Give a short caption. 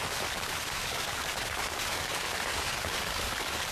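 Steady rain falling on a tent, many small drop impacts blending into an even hiss with no letup.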